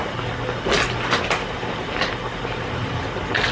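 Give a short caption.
A quick run of light clinks, like tableware being handled.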